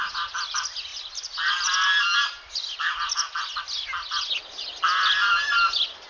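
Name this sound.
goose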